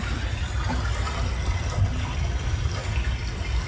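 Steady running water, with a faint knock about two seconds in.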